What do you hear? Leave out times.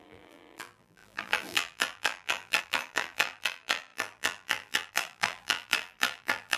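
Chipping hammer knocking slag off a fresh weld bead on a flat steel bracket clamped in a vise.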